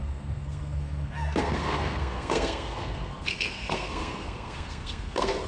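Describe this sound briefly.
Tennis rally on a hard court.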